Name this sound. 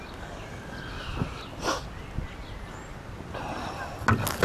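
knock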